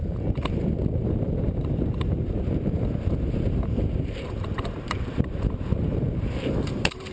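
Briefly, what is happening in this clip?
Mountain bike rolling fast down a packed-dirt jump line: a dense tyre and wind rumble on the helmet-mounted microphone, with scattered sharp clicks and rattles from the bike over the bumps.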